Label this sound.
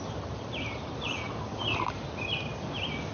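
bird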